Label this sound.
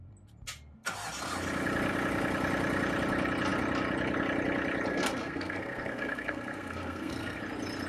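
tractor engine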